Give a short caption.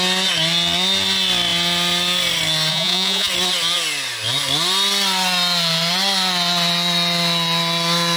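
Two-stroke chainsaw running at full throttle while cutting through a fallen conifer trunk.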